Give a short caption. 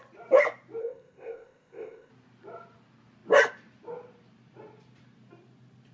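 A frisky young black dog barking in play.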